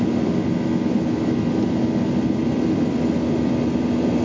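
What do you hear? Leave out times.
Airliner cabin noise during the climb after takeoff: the engines' steady drone heard from inside the cabin, with two strong low hums over a constant rushing noise.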